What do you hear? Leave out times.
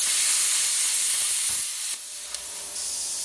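Plasma cutter torch hissing as it cuts steel.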